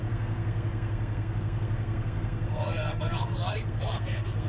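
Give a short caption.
Tractor-trailer's diesel engine running steadily at highway speed, a low, evenly pulsing drone heard inside the cab.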